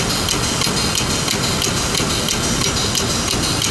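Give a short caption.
Brass mechanical clock movement ticking steadily as its escapement releases.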